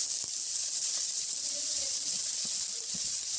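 Chopped onion sizzling in hot ghee in a frying pan: a steady high hiss.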